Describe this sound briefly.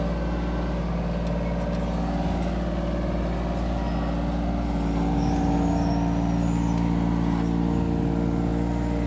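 Kobelco mini excavator's diesel engine running steadily at working revs while the arm and bucket dig, with slight rises in load now and then.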